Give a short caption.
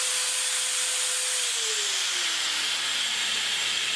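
Angle grinder fitted with a wood-cutting saw blade starting up and cutting through wood: a loud, steady, high motor whine over a hiss of cutting, its pitch sagging each time the blade bites.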